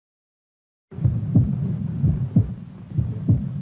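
Heartbeat heard through a stethoscope: quick, low, booming thumps, roughly three a second, over a low hum. They start about a second in.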